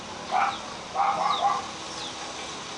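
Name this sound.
animal calls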